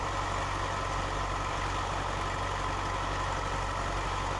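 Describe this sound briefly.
Light aircraft's piston engine and propeller running steadily at low idle as the plane taxis over grass.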